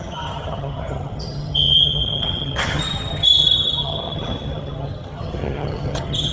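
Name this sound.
whistle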